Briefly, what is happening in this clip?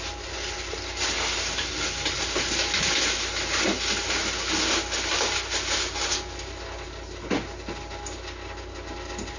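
Kitchen work sounds.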